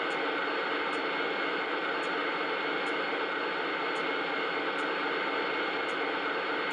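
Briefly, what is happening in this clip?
Steady running noise from an O scale model train.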